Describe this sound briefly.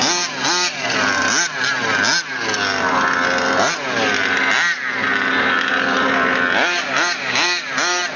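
Engines of 1/5-scale King Motor X2 petrol RC trucks, small two-stroke motors, revving up and down over and over as the trucks are driven hard. The pitch keeps rising and falling, with two engines often heard at once.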